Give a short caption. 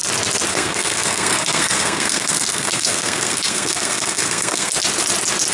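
Light rain with scattered single drops tapping, the kind dripping off a roof's eaves.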